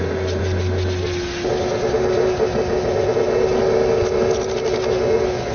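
A steady motor hum holding one constant mid-pitched tone, which changes character about one and a half seconds in. In the second half there are a few short hissing spritzes from a trigger spray bottle.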